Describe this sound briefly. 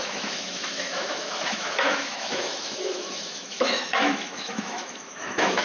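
Long metal spatula scraping and knocking against a large metal cooking pot while onions, tomatoes and spices are stirred, over a steady sizzle of frying.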